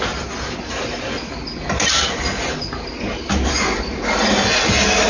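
Hand-operated barrel-type caulking gun being squeezed to lay a bead of sealant, its trigger and ratchet mechanism clicking quietly. There is one sharp click about two seconds in and a softer one a second and a half later.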